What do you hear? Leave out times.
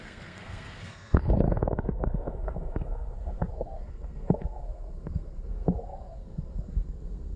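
Action camera plunged underwater.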